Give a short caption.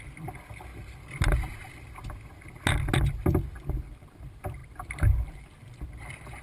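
Kayak being paddled.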